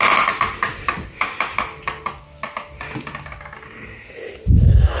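A run of light clicks and taps, then about 4.7 seconds in an aerosol whipped-cream can sprays: a short low blast followed by a steady hiss that is still going at the end.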